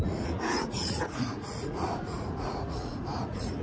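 A thump, then a run of short rubbing, rasping noises about twice a second on the microphone of a handheld phone being moved: handling noise.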